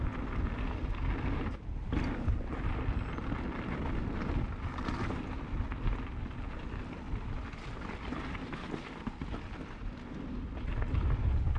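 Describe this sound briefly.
Mountain bike riding fast down a loose-stone trail: a steady rumble of wind on the bike-mounted microphone, with tyres crunching over gravel and scattered knocks and rattles as the bike hits rocks.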